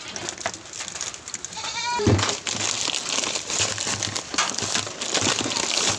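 A goat bleats briefly about two seconds in. Then the plastic parcel bag and the plastic-wrapped packs of wet wipes crinkle and rustle as hands pull the packs out.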